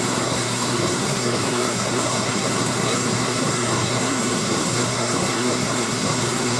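Monarch engine lathe running steadily, its spindle turning a large flanged workpiece, with an even machine hum and whir.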